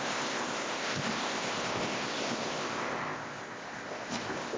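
Steady rush of sea waves, easing briefly about three seconds in before picking up again.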